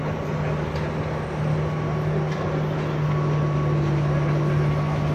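Large crane's diesel engine idling steadily, a constant low hum, heard from the operator's cab.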